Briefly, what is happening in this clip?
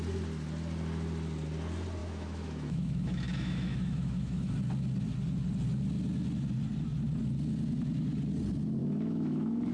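Jeep Wrangler engine revving under load as it climbs rock ledges.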